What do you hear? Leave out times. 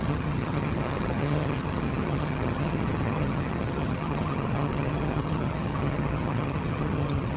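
Steady rushing of water pouring out of a concrete dam outlet into the pool below, with wind buffeting the microphone.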